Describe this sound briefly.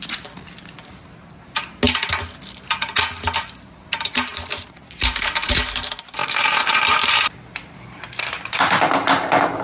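Scattered knocks and clacks as a brick is set on a perforated wooden slope and marbles are handled.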